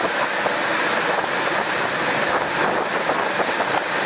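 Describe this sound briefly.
Steady, loud rushing hiss of rain pouring onto flooded river water.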